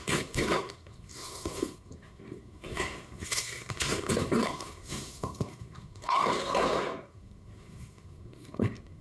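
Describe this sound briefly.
Glitter and sequins shaken and spooned from small plastic containers onto slime in a glass tray: a string of short, crackly rustling bursts with gaps between them, and plastic clicks as the containers are handled.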